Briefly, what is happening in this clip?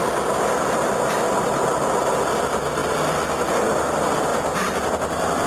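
EMD GP38-2 diesel locomotive, a 16-cylinder two-stroke, running as it slowly moves a cut of hopper cars during yard switching. The engine noise is steady, with wheels rolling on the rails and a few light clicks.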